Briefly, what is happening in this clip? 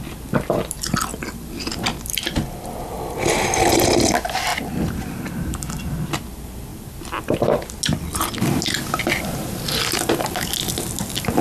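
Close-miked eating sounds from instant cup noodles.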